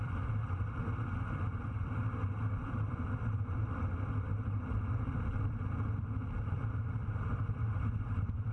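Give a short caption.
Steady wind rush and rumble buffeting an action camera's microphone on a road bicycle rolling at speed, with the hum of tyres on asphalt.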